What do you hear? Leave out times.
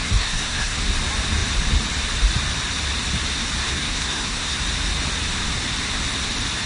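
Small waterfall splashing down a rock face: a steady, even hiss of falling water.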